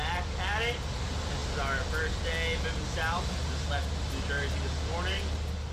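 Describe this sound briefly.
A man talking over the steady low drone of a sportfishing boat's engines running underway.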